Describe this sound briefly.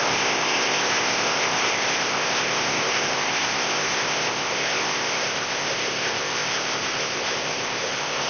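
Mountain waterfall cascading down steep rock: a steady rush of falling water.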